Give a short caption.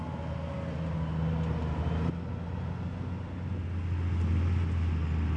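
Fendt tractors' diesel engines running steadily as they pull silage wagons across a maize field, a low drone.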